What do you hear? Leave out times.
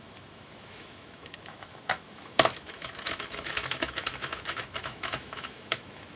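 Small clicks and ticks of a precision screwdriver working Torx T5 screws into a laptop's metal base panel. A few separate clicks come first.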